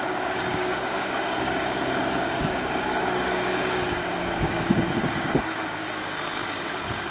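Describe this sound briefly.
Kubota M6040SU tractor's diesel engine running steadily under load as it pulls a rotary cultivator through paddy mud.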